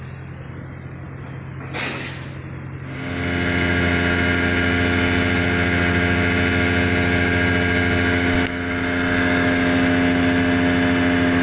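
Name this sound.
aircraft engine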